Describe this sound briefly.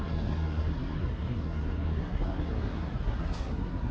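City road traffic: diesel semi trucks and cars driving past, their engines giving a steady low drone over tyre noise.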